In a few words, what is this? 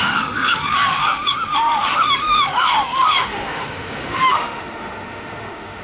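seabird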